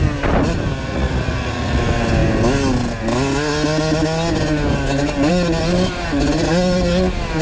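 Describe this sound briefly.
Kawasaki KX125 two-stroke single-cylinder dirt bike engine being ridden hard: revs climbing and dropping over and over as the throttle is opened and closed and the gears are shifted.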